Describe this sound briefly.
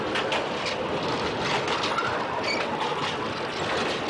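Narrow-gauge train carriage rolling along light, overgrown track: a steady rumble and rattle of the car, with irregular clicks of the wheels over the rail joints.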